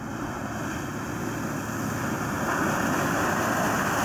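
Off-road 4x4 driving through a water-filled ditch: its engine running under load while the tyres throw up water, a steady rush of splashing that gets louder a little past the middle as the vehicle comes close.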